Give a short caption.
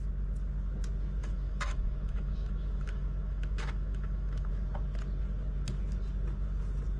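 Scattered small metallic clicks and taps of a precision screwdriver and tiny screws as a 2015 MacBook Pro's bottom case is unscrewed, over a steady low hum.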